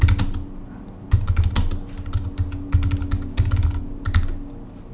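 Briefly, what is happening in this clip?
Typing on a computer keyboard.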